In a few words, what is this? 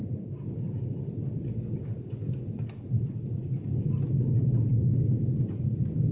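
thunder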